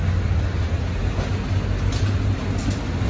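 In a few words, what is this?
aircraft hum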